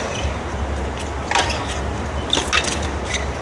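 Tennis ball struck by rackets and bouncing on a hard court: a handful of sharp pops, one or two seconds apart, over a steady low hum.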